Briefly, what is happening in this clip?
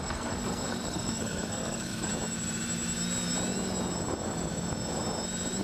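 Electric motors and propellers of a small radio-controlled FPV aircraft, heard through its onboard camera: a steady hum with a thin high whine that wavers in pitch, over rushing air.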